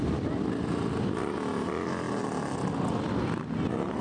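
A procession of large touring motorcycles riding past one after another at low speed. Their engines run steadily, and the engine pitch rises and falls as each bike goes by.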